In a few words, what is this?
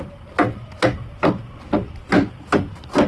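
woodworking tool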